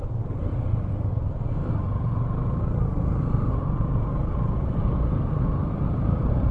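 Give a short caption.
Motorcycle riding over a rough dirt track: steady engine and wind noise.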